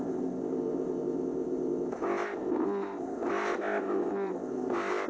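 Car engine idling steadily, then revved three times, the pitch rising and falling with each blip of the throttle.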